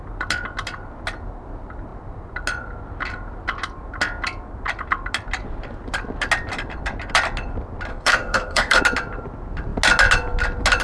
On a sunny and cold winter evening, sound of a flag in the wind.